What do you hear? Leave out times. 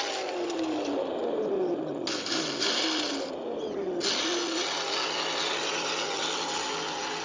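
Electric RC car motor and drivetrain whining at high revs during a burnout, the wheels spinning against the ground with a steady hiss. The whine holds its pitch.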